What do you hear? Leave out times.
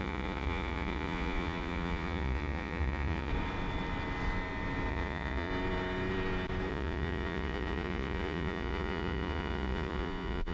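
Simson moped's single-cylinder two-stroke engine running steadily under way, with wind noise on the helmet microphone.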